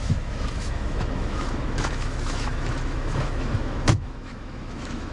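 Truck engine idling steadily with a low hum, with one sharp knock about four seconds in and a few fainter clicks.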